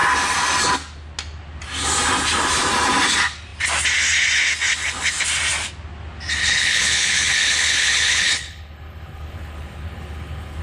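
Compressed-air blow gun hissing in four blasts of one to two seconds each, the last stopping about eight seconds in, blowing gasket scrapings and debris out of a diesel engine's thermostat housing.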